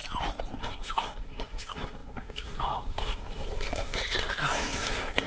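Close-miked chewing and biting of a green cucumber-shaped treat: wet, crackly mouth clicks throughout, growing denser and louder near the end as a fresh bite is taken.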